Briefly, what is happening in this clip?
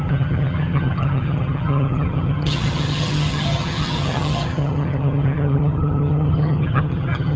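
A steady low motor hum.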